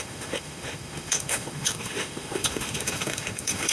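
A few sharp, short clicks and light knocks, four in all, from handling the camera as it is picked up off the table.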